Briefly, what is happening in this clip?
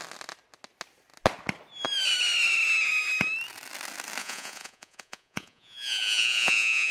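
Winda 'Ghost Animal' 25-shot firework cake firing shot after shot.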